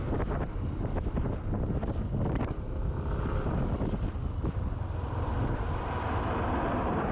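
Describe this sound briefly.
Wind buffeting the microphone over the engine and road noise of a moving motorbike.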